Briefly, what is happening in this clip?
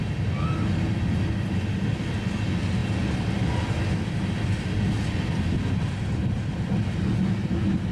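Freight train of covered hopper grain cars rolling past, its steel wheels making a steady noise on the rails.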